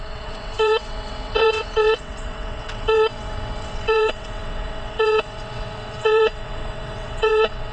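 Whites MX Sport metal detector giving a short beep on each pass of the coil, about once a second and sometimes twice in quick succession, over a steady faint tone. The signal repeats in the nickel range, read as nickel or foil.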